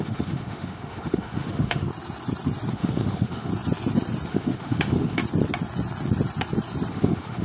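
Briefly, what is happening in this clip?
A plastic ladle stirring a thick meat-and-herb curry in a pot, with a few sharp clicks as it knocks against the pot, over a steady low rumble.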